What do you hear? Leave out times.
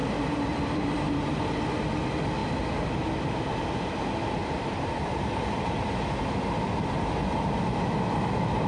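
Taiwan Railways passenger train pulling out of a station and passing close by, its drive hum rising steadily in pitch as it gathers speed.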